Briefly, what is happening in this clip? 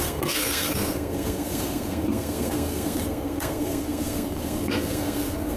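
A woven rag rug scraping and rustling over a tile floor in short, irregular tugs as a cat's paws drag it under a door.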